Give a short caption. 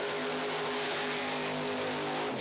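Small-tire drag car doing a burnout at the starting line: the engine revs up and holds a high, steady pitch under the hiss of spinning rear tires.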